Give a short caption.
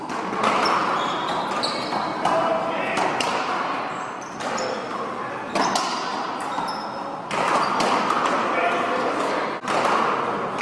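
One-wall racquetball rally: repeated sharp smacks of the ball off racquets, the front wall and the floor, echoing in a large hall, over background voices.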